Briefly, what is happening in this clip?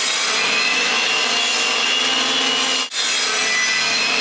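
Table saw running and cutting a shallow decorative groove along a pine 2x4, its high whine wavering as the board is fed through.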